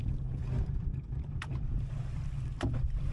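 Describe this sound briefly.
Wind buffeting the microphone over open sea water, with three sharp slaps spread through it.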